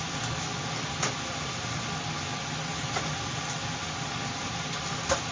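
Kitchen ventilation fan running steadily with a low hum, with four faint clicks, the sharpest about four and a half seconds in.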